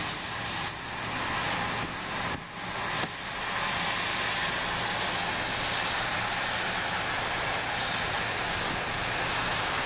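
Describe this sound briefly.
Harvest machinery diesel engines running steadily close by, a low even drone under a broad rushing noise.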